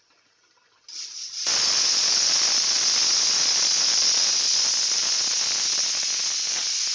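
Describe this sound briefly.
Aluminium stovetop pressure cooker whistling.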